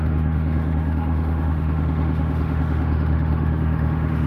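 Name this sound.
boat engine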